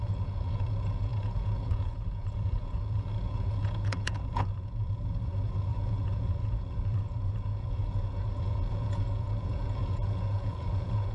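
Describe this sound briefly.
Steady low rumble of a road bike rolling uphill on tarmac, picked up through a bike-mounted GoPro in its housing.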